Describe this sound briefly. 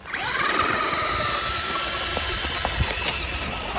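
RC off-road truck's motor whining as it spins up and holds at high speed, wheels churning through snow.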